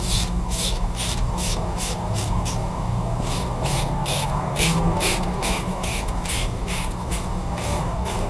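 Open-comb SOLUNA safety razor scraping through lathered stubble on the cheek in short, quick strokes, about three a second, with a brief pause about three seconds in.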